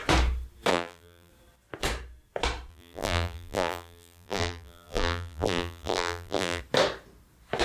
Recorded myself walking with slippers
Recorded in audacity (only effects are noise reduction for background noises and loudness normalization)
slippers, walk, walking